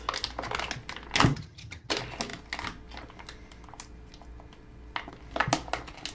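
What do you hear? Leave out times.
Clear vacuum-sealed plastic bag around a filament spool crinkling and crackling in irregular bursts as hands twist and pull at it, trying to tear it open.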